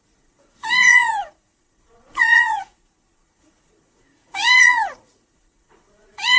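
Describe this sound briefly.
Kitten mewing.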